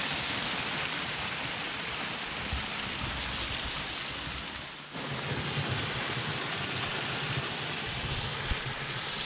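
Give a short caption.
Waterfall water rushing and splashing down a narrow rock chute as a steady hiss.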